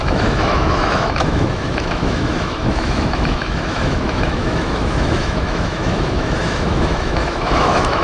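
Wind rumbling on the microphone of a camera on a moving bicycle: a steady low rumble with road noise that holds throughout.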